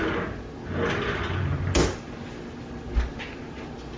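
A kitchen drawer being opened and shut while a pot holder is fetched: sliding and rustling, a sharp knock about two seconds in (the loudest sound), then a dull thump about a second later.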